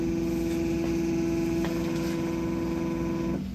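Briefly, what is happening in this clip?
Shapeoko CNC router's stepper motors whining steadily with a printer-like tone as the machine moves the router head through a test job.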